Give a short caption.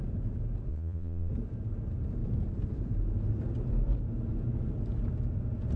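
A car's engine and tyres make a steady low rumble, heard from inside the cabin while driving over packed snow.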